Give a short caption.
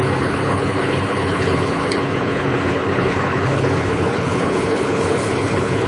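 Induction cooktop switched on under a flat pan: a steady fan hum with a few constant low tones.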